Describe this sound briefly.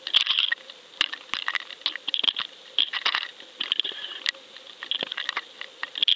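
Irregular sharp clicks and short crackling bursts picked up underwater by a camera housing on a fishing rig, over a faint steady hum.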